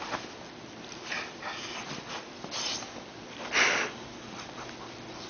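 Pit bull snuffling with its nose at a kitten: a handful of short breathy sniffs and puffs, the loudest about three and a half seconds in.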